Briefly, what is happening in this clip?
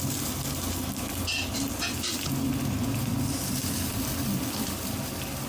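Marinated whole shrimp sizzling on the wire rack of an electric grill, a steady hiss over a low hum.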